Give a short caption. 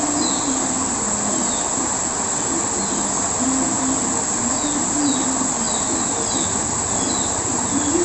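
Insects chirping steadily: a constant high trill with short chirps repeating over it, and a low hum beneath that wavers slowly up and down in pitch.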